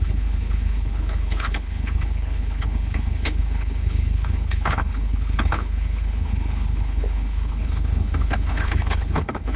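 180-horsepower MerCruiser inboard engine idling steadily, running out of the water on a flushing hose. Several short sharp clicks and knocks, the sharpest about four and a half seconds in, as a bungee-strap hook and a wooden cabin door with its latch are handled.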